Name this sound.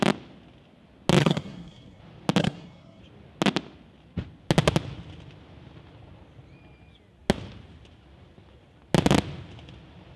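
fireworks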